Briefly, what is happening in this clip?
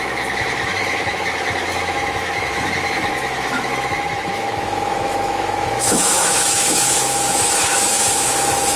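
Sandblast cabinet's air blast gun spraying abrasive media, its media fed by a pulsed venturi injector.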